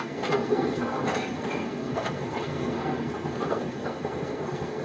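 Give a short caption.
Passenger train coach running along the track.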